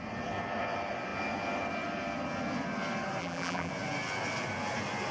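Boeing 737-800 jet engines at climb thrust as the airliner passes overhead just after takeoff: loud, steady jet noise with a whine of fan tones, swelling in the first second and then holding.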